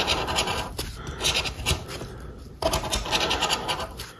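A plastic scratcher tool scraping the coating off a scratch-off lottery ticket in quick repeated strokes, with short pauses between runs.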